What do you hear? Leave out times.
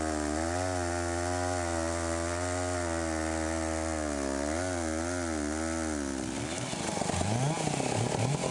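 Two-stroke chainsaw running loud and continuously while cutting into a large log, its engine speed wavering under load.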